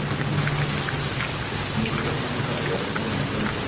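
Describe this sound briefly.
Rain falling steadily on a paved forecourt and driveway: a dense, even hiss of rain on hard wet ground, with scattered sharper drop ticks.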